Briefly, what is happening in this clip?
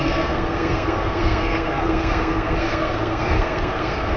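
Riding noise from a moving bicycle: wind rumbling on the microphone over a steady hum from the rolling bike, with a faint tick or two.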